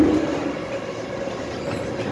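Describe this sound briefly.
Interior sound of an MTR M-Train electric multiple unit running.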